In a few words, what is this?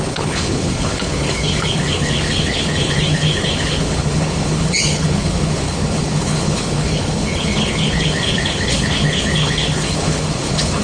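bird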